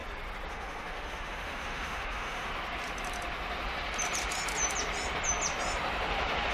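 Steam locomotive working a train in the distance, heard as a steady rushing noise that grows louder as it approaches. A bird chirps several times over it, about three to six seconds in.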